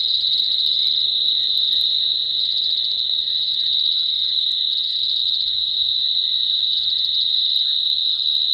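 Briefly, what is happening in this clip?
Steady, high-pitched chorus of night insects, continuous and unbroken.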